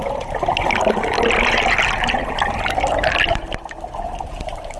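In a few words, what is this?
underwater water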